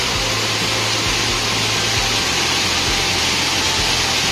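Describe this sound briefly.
Waterfall pouring down a stepped stone wall and splashing, heard close up as a loud, steady rush of falling water.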